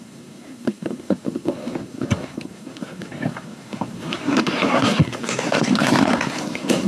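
Footsteps and handling rustle from someone walking while holding the recording phone, a scatter of soft steps that grows busier and louder partway through.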